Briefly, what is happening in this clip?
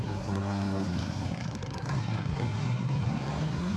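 Compact demolition-derby car engines revving hard, their pitch rising and falling again and again as the cars push and manoeuvre.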